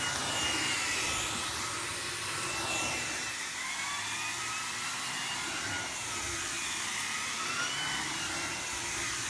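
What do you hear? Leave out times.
Miele C3 Complete canister vacuum cleaner running as its floor head is pushed back and forth over carpet: a steady motor whine whose pitch wavers up and down with each stroke.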